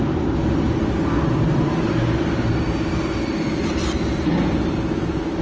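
Steady low background hum, with one short knock about four seconds in.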